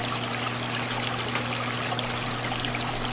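Aquarium water trickling and splashing steadily, as from a filter's outflow, over a low steady hum.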